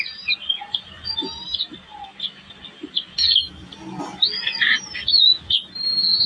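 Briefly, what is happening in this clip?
Eagle chicks in the nest cheeping with repeated short, high-pitched chirps and sliding calls.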